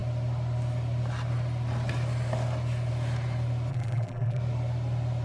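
A steady low hum, like a fan or motor running in the room, with a few faint light clicks.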